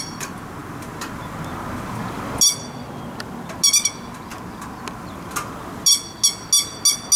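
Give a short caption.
Grey-headed lapwing giving loud, sharp, high alarm calls.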